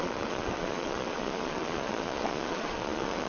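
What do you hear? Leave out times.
Steady rush of a mountain river's flowing water.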